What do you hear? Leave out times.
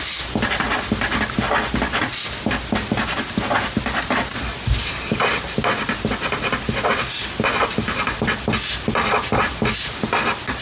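Felt-tip pen writing on a paper worksheet: faint, short scratching strokes of handwriting that come irregularly, with brief pauses between words.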